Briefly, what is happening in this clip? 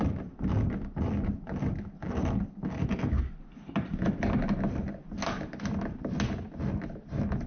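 Front splitter and wheel air dam on a C7 Corvette being handled and pressed into place by hand: a dense, irregular run of knocks, taps and clicks.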